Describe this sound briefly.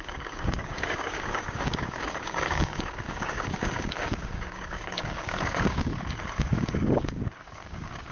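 A loaded wheeled cart rolling and rattling over rough asphalt as it is pushed along, with a steady rumble and scattered clicks and knocks.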